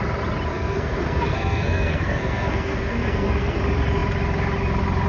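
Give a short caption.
Steady low rumble with a faint steady hum, the sound of road traffic heard from afar, with a few small knocks.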